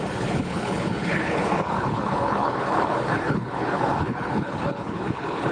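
Single-engine floatplane's piston engine and propeller running as it skims across the water on its floats, a steady drone.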